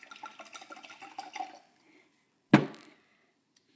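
Red wine poured from a bottle into a stemmed wine glass, gurgling and splashing, stopping about two seconds in. A little later comes a single sharp knock, the loudest sound.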